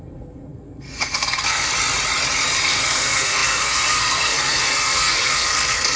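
Small plastic BeanBoozled game spinner spun, its wheel clicking rapidly as a dense, steady rattle of ticks that starts about half a second in and keeps going without slowing.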